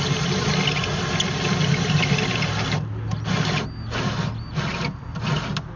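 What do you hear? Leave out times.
Cordless drill with a step bit cutting a hole through a metal cabinet top.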